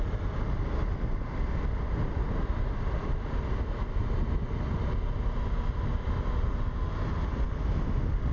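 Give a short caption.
Motorcycle cruising at road speed, its engine note drifting gently up and down under a heavy, steady rumble of wind on the handlebar-mounted camera's microphone.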